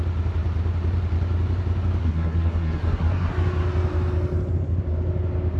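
ATV engine running steadily under way, a constant low rumble with road noise above it, and a faint steady whine coming in about halfway through.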